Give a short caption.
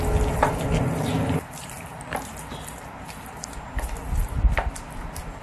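Chopsticks stirring wet seasoned minced pork filling in a glass bowl, a wet liquid stirring over a steady background hum, with a few ticks against the glass.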